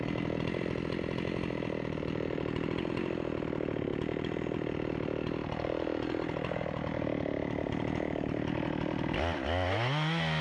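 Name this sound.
chainsaw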